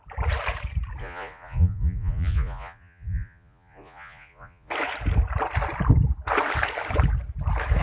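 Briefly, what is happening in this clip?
Muddy floodwater sloshing and splashing in irregular bursts.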